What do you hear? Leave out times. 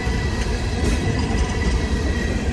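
Empty steel coal hopper cars of a freight train rolling past close by: a steady rumble of steel wheels on rail, with a thin, high wheel squeal running through it.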